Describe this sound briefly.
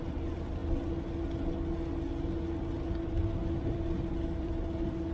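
Suzuki Jimny driving at steady speed, heard from inside the cabin: a constant engine hum over low tyre and road rumble, with a few brief knocks.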